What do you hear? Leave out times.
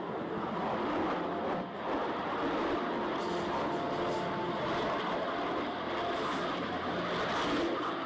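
An F-35A Lightning II and a P-51 Mustang making a close formation pass: a loud, continuous jet engine roar, with the Mustang's piston engine running underneath.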